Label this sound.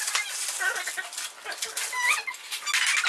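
gift wrapping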